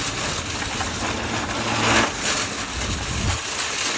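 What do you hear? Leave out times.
A long line of nested plastic-and-metal shopping carts rolling over asphalt, their caster wheels and frames rattling steadily.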